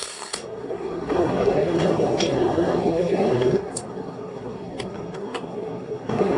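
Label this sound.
locking pliers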